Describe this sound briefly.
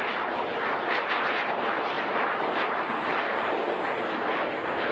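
Gloster Meteor T.7 jet in flight overhead, its two Rolls-Royce Derwent turbojets making a loud, steady rushing jet noise with a slight flutter.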